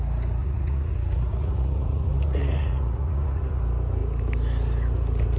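An engine running steadily, a low even drone that holds at one level throughout.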